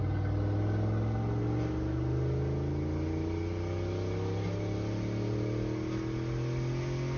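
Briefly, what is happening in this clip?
Turbocharged 5.3L V8 of a Chevy Tahoe accelerating hard in a street roll-on test, heard from inside the cabin.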